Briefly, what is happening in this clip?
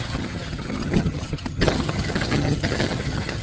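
Mountain bike rolling down a dirt singletrack covered in dry leaves: the tyres crackle through the leaves.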